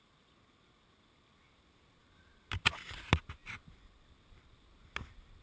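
Fingers handling the camera: a cluster of loud knocks and rubbing on the housing about two and a half seconds in, one more sharp click about two seconds later, then the sound cuts off abruptly.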